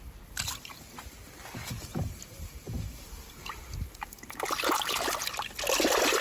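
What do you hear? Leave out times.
Foamy water in a plastic tub being stirred by a hand dunking a small die-cast toy car.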